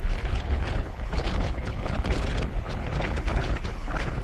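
Strong wind buffeting the microphone in irregular gusts, a loud low rumble.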